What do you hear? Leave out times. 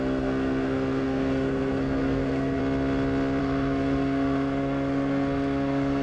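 TVS Apache RR 310's single-cylinder engine accelerating through the gears.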